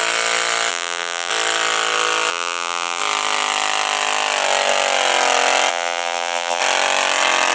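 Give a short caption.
Super stock garden tractor engine running hard under load as it drags a weighted stoneboat sled down the pulling track.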